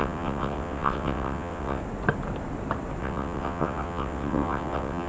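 Plastic bottle with a sprinkler cap watering soil in a seedling tray: faint, irregular patter and small ticks from water drops and the bottle's plastic.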